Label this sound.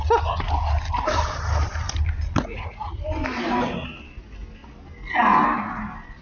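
dog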